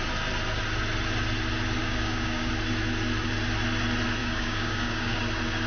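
A Hyundai Starex tow truck's turbodiesel engine running steadily on a chassis dyno during a test, with a steady low hum under a loud hiss. The truck is being tested because it is down on power, with low boost pressure and heavy smoke.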